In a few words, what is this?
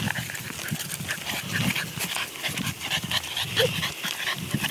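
dog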